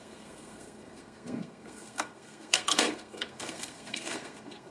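Clear plastic shrink-wrap crinkling and tearing as it is peeled off a cardboard product box: a few sharp crackles and rips, loudest about two to three seconds in.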